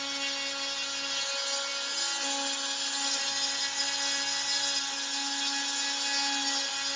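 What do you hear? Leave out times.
Bosch Colt trim router spinning a 1/8-inch single-flute end mill as a CNC machine cuts a pocket in scrap shelving board: a steady high whine with the rasp of the cut.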